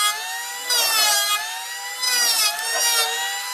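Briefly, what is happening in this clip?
Electric hand planer shaving the surface of a rough hardwood slab.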